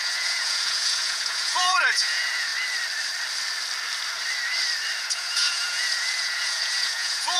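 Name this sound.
bicycle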